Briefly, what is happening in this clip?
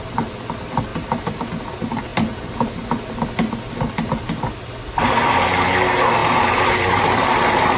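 Stick blender running in short bursts in a small plastic cup of cold process soap batter.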